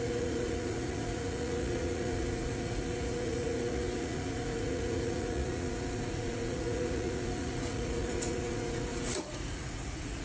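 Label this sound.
bench grinder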